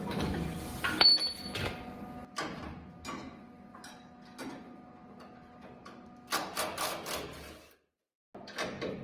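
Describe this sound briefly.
Electric welder tack-welding steel square-tube brackets onto a car body's rear bumper mounts.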